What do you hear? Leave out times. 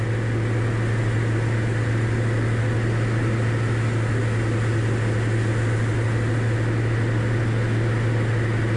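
Cabin drone of a Diamond DA40 in cruise.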